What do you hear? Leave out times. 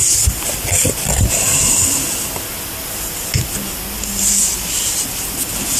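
Six-strand embroidery floss being woven under and over the stitches of a basket-weave stitch and drawn through the fabric.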